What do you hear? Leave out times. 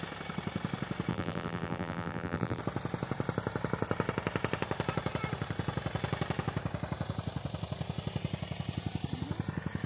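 Petrol tamping rammer (jumping-jack soil compactor) running and beating the soil in a rapid, steady rhythm as it levels and compacts the ground.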